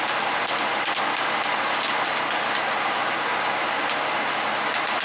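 Chalk writing on a blackboard: faint, irregular taps and short scratches as each stroke of an equation is written.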